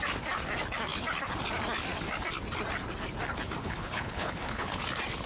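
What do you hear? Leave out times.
Egret nesting colony calling.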